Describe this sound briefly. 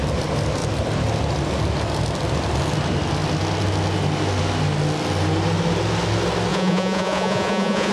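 Supercharged engine of a super modified pulling truck idling at the line, steady and loud.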